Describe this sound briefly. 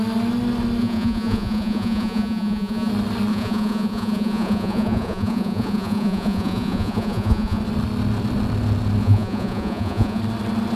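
DJI F450 Flamewheel quadcopter's electric motors and propellers humming steadily in flight, heard from the camera on board, over a rushing noise. The pitch of the hum shifts a little now and then as the throttle changes.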